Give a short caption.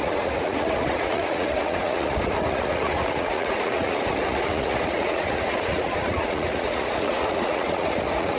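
Small waves breaking and washing up on a beach: a steady rushing surf, with wind buffeting the microphone.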